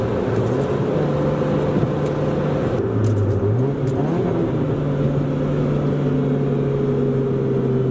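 1997 Honda Civic hatchback's four-cylinder engine running under way, with road and tyre noise, heard from inside the cabin. The engine note holds steady, then dips and climbs again about three and a half seconds in.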